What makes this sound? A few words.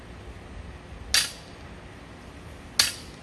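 barbell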